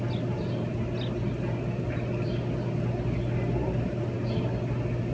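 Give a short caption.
Steady low machine hum with faint, short high chirps scattered through it.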